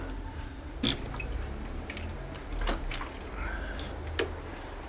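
Handling noise around a motorized bicycle: four sharp clicks and knocks, spaced one to two seconds apart, over a low rumble.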